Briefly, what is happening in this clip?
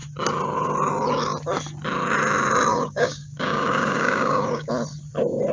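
Several pit bull puppies growling at one another as they crowd a food pan, in long rough stretches.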